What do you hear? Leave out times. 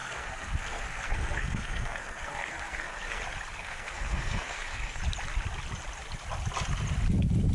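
Outdoor noise: wind buffeting the microphone in uneven low rumbles, over a steady hiss of moving air.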